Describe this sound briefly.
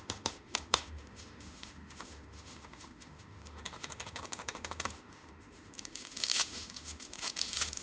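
Thin foil wrapper of a chocolate surprise egg crinkling and tearing as fingers peel it off.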